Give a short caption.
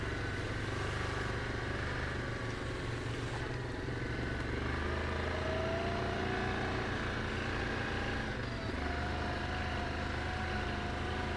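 Yamaha Kodiak ATV engine running while riding a trail, its pitch easing down and climbing again several times as the throttle is let off and opened.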